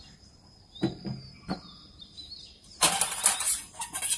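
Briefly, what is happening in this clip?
Small knife scraping the peel off a bottle gourd over a steel plate.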